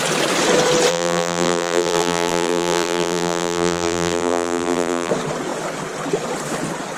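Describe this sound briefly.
River water rushing and lapping past a small inflatable raft, a steady wash of sound.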